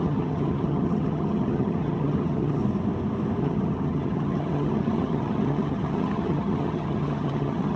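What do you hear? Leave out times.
Car driving at highway speed: steady road and engine noise.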